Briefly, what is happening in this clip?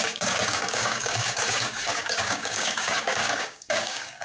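A wire balloon whisk beats a thin flour batter in a plastic bowl: fast, continuous clicking and scraping as the wires strike the bowl.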